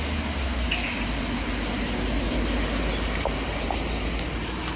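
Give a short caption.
Cicadas buzzing steadily and high, over a low rumble of wind on the microphone.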